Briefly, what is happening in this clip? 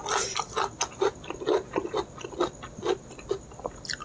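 Close-miked chewing with the mouth.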